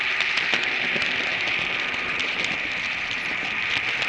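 Märklin model train running along the track, heard from the camera riding on it: a steady rushing hiss with faint, irregular clicks as the wheels pass over the rails and points.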